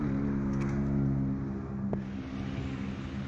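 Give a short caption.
Steady street traffic noise with indistinct voices in the background.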